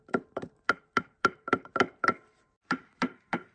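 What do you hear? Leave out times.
Wooden pestle pounding in a wooden mortar.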